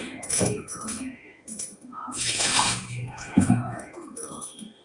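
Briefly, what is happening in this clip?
A hand squishing and swishing thin tamarind water mixed with chilli powder and salt in a steel pot, with irregular splashes and clinks against the metal.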